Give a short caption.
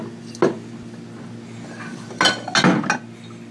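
Glass wine bottles clinking against each other in a wooden rack as a baby's hand knocks and pulls at them.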